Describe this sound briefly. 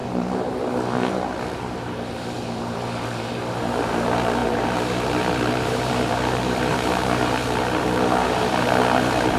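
Piston engine and propeller of a taxiing motorglider running at low power, the engine note shifting up and down as it moves.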